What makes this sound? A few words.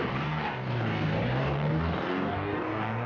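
car engine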